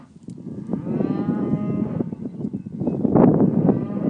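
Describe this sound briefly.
Herd of cattle mooing, several long calls one after another over a steady low noise.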